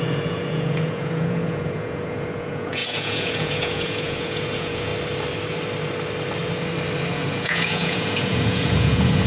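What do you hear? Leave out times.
Batter-coated cauliflower pieces deep-frying in hot oil in an aluminium kadai.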